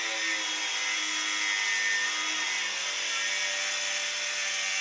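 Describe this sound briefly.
Worx WU806.2 cordless angle grinder running free with a steady high whine.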